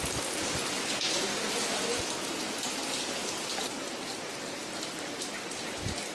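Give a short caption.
Steady rain falling, with scattered drips ticking, and a few soft low knocks.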